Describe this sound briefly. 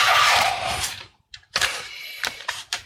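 Plastic snap clips on a Dell Inspiron 3593 laptop's base cover clicking and cracking loose as a plastic pry tool is worked along the seam.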